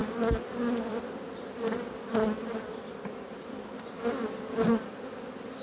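Honeybee colony buzzing in an open hive, a steady low hum with single bees buzzing past close by. Several short wooden knocks, the loudest near the start and again about four and a half seconds in, as the frames are set in place and pushed together.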